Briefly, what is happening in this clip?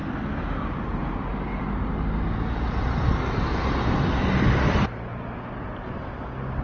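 Outdoor harbourside ambience.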